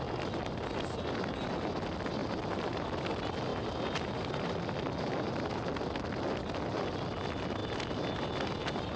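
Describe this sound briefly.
Steady wind noise buffeting the microphone of a motorcycle-mounted camera at road speed, with the motorcycle's engine running steadily underneath.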